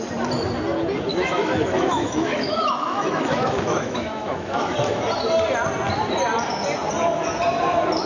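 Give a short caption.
Indoor football in a sports hall: the ball being kicked and bouncing on the hard floor and boards, shoes squeaking in short high chirps, and players and spectators calling out, all echoing in the hall.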